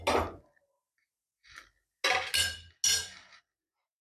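Steel spatula clinking and scraping against a tawa and a plate as toasted pav is lifted off the griddle: three short clattering knocks, one near the start and two close together in the second half.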